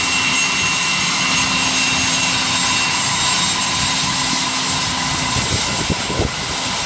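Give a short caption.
WhiteKnightTwo mothership's four Pratt & Whitney Canada PW308A turbofan jet engines running at taxi power as it rolls past: a steady jet rush with several high, steady whining tones.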